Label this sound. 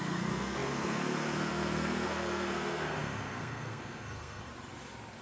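vehicle engine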